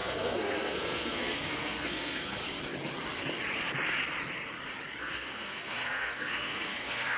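Steady rushing roar of a Sidewinder air-to-air missile's rocket motor in flight, starting with the launch.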